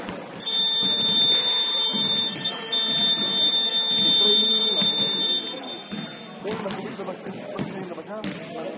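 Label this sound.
buzzer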